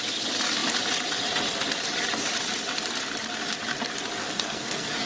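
Sliced green chillies dropped into hot oil in a large aluminium pot, setting off a sudden sizzle that carries on as a steady crackling hiss of frying.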